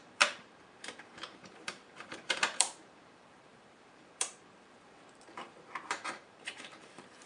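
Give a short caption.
Irregular light clicks and taps of small screwdrivers and plastic and circuit-board laptop parts being handled on a work table, some coming in quick clusters.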